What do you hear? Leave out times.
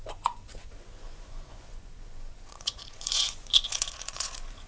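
Plastic prescription pill bottle being opened.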